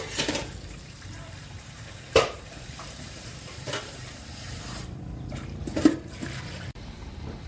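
Water simmering in a wok under a metal bowl of minced pork and fermented fish set to steam, with several sharp knocks. The loudest knocks come about two and five and a half seconds in.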